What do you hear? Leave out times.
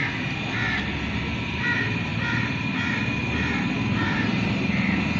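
Crows cawing: a run of about ten short caws, some coming in quick succession.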